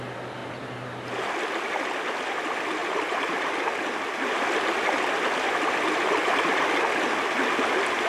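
Shallow river water running over rocky riffles: a steady rushing hiss that steps up louder about a second in.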